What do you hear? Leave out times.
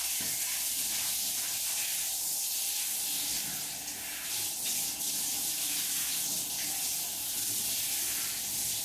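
Handheld shower head running steadily, water spraying onto a dog being bathed and splashing in the shower.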